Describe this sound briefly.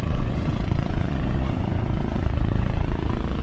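A steady low engine drone that holds an even pitch throughout, with a rumble beneath it.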